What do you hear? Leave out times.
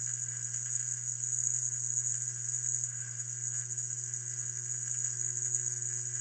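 Steady low electrical hum from a Hydrolevel VXT steam boiler water feeder on the bench while it is feeding.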